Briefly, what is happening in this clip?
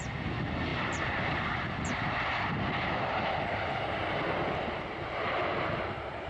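Airbus A321 airliner's jet engines during the landing roll just after touchdown.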